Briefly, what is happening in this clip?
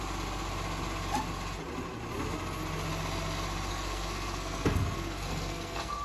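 Side-loader garbage truck's diesel engine running while its automated arm works the bins.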